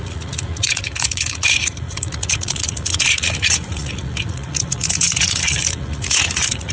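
Crinkling and scraping of a clear plastic wrapper as a toy truck is pulled out of it by hand, with irregular crackles and clicks, over a steady low hum.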